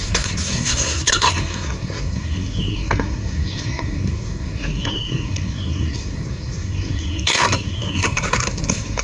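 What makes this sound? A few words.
bird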